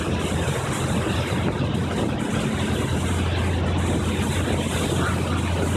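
Motorboat engine running steadily under way, with a deep hum over a constant rush of water and wind.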